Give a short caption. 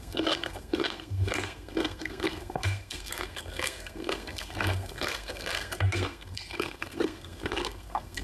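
Close-miked eating: crisp crunching and wet chewing of spicy green papaya salad with raw Thai eggplant and vegetables, in a quick irregular run of bites, with a few longer slurping sounds from the spoon and noodles.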